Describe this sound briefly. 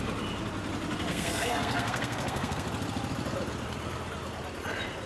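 Busy town-street traffic: a motor vehicle engine running close by with a fast, even rattle, over a steady hum of traffic and scattered voices of passersby.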